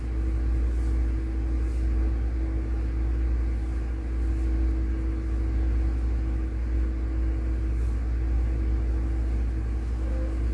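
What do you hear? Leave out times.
Steady low mechanical hum with a constant mid-low tone running through it, unchanging throughout.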